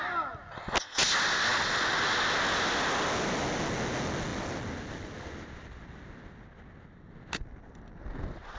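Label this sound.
rocket motor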